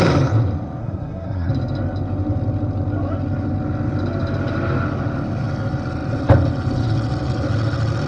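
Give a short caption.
Demolition derby car's V8 engine running steadily through open exhaust stacks.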